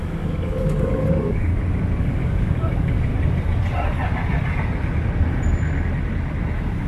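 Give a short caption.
Street traffic: cars and vans passing with a steady low engine and tyre rumble, and voices of passersby.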